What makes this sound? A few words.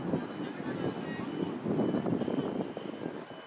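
reversing alarm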